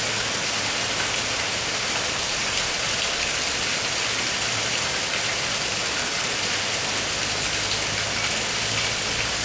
Soundscapes > Nature
Light rain can be heard falling—some distant traffic.